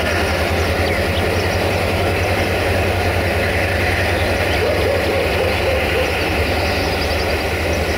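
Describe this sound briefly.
Diesel train engine running steadily as a low, even drone that slowly eases off in level.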